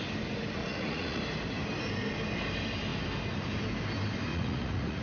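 Double-stack intermodal train's container-laden well cars rolling past, a steady, loud sound of steel wheels running on the rails.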